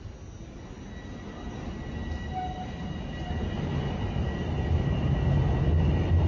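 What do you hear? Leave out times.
TTC Toronto Rocket subway train pulling out of the station: a low rumble that builds steadily louder as it gathers speed.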